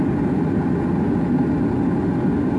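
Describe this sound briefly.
Single turboprop engine of a Pilatus PC-12 running steadily, heard from inside the cabin as a loud, even drone with no change in pitch or level.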